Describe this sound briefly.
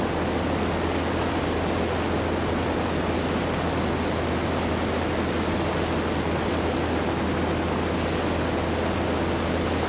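Zenith STOL CH 750 Super Duty light airplane in flight: its piston engine and propeller drone steadily under rushing airflow noise, with no change in power.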